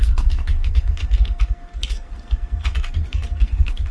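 Typing on a computer keyboard: a fast, irregular run of keystrokes.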